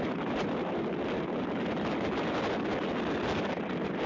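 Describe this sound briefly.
Strong storm wind buffeting the microphone on a ship's deck in heavy seas, mixed with the rush of breaking water along the hull.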